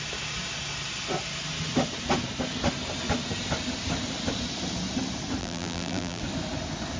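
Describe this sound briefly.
Wallis & Steevens steam traction engine hissing steam steadily.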